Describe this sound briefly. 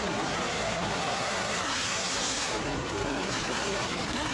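Heavy wind noise buffeting the microphone of a moving motorcycle, with the motorcycle's engine running underneath.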